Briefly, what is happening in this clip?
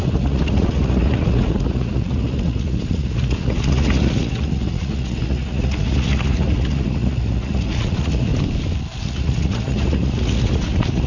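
Wind and motion rumble on the microphone while moving, with scattered clicks and rattles.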